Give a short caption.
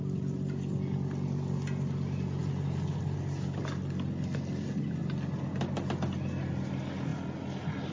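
An engine running with a steady low drone.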